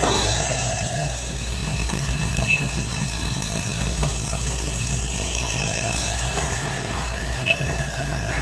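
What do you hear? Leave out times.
Steady hum and whine of the CO2 leak detector's small sampling pump drawing air through its wand.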